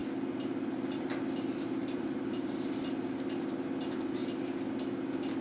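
A steady low hum, with a few light clicks as the Fizz Giz CO2 charger is screwed shut by hand to pierce its 16-gram CO2 cartridge.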